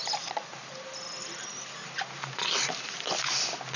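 A black Labrador retriever chews and mouths a spiky rubber ball, with wet clicks and snuffling breaths. A few louder noisy bursts come in the second half as the ball is worked loose from its mouth.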